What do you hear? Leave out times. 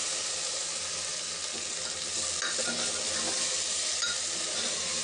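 Diced potatoes, onion and carrot frying in oil in a pressure cooker, a steady sizzle, while a metal utensil stirs them and clinks against the pot now and then.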